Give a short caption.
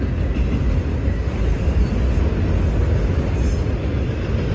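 Freight train of autorack cars passing close by at speed: a loud, steady rumble of steel wheels on rail, with short high-pitched wheel squeals a few times.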